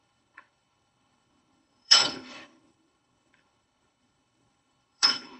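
Metal spoon clinking twice against a ceramic dish, about three seconds apart, each a sharp knock with a short ring, as chopped onion is spooned onto a plate.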